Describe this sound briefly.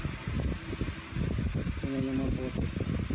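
A person talking in short stretches over an uneven low rumble of moving air buffeting the microphone.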